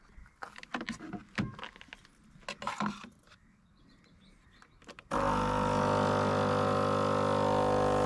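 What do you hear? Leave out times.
Electric espresso machine brewing a strong espresso. A few clicks and knocks come first as it is set up.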